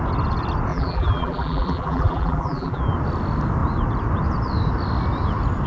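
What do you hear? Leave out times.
Small birds singing nearby: a continuous run of short chirps, buzzy notes and falling whistled slurs, over a steady low rushing background noise.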